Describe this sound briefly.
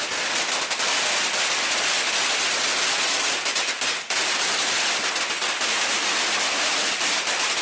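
Long strings of firecrackers going off in a dense, unbroken rapid crackle of small bangs that does not let up.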